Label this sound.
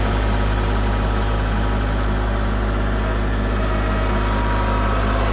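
tractor engine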